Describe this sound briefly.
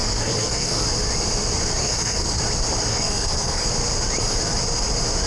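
Steady, high-pitched chorus of insects in the hillside vegetation.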